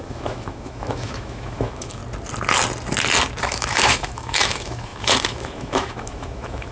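Raw lettuce leaf being bitten and chewed close to the microphone: a run of about seven crisp crunches roughly half a second apart, starting a little before halfway and ending near the end.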